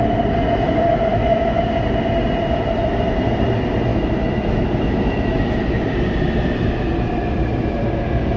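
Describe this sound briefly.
Inside a C321 steel-wheel metro train running through the tunnel: a steady rumble of wheels on the rails, with a motor whine that falls in pitch as the train slows for the next station.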